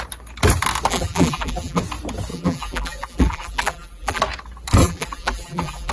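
Hands handling folded cotton fabric and a clothes iron being brought down to press it: irregular light taps and clicks, with two heavier thumps about half a second in and near the end.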